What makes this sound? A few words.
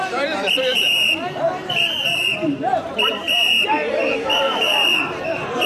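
whistle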